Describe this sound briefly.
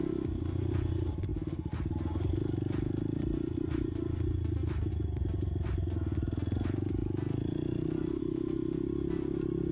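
Honda CRF100F's small single-cylinder four-stroke engine running as the dirt bike is ridden.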